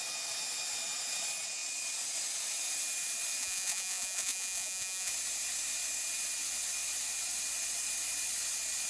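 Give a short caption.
Cordless drill running continuously at a steady speed with a sanding drum in its chuck, grinding down a small part held against the drum in a pair of side cutters.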